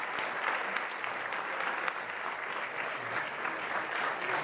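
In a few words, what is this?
applause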